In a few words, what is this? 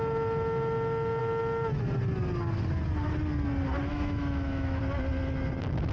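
race car engine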